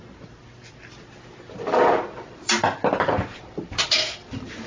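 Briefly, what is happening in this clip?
Dell PowerEdge T310 server's sheet-metal chassis being lifted and handled: scattered metallic clanks, rattles and knocks.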